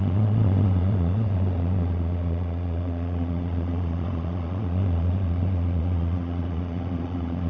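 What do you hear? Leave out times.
BMW R 1250 GS Adventure's boxer-twin engine running while the bike is ridden.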